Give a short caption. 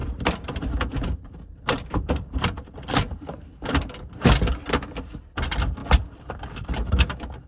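Handling noise from a phone pressed close against car panels.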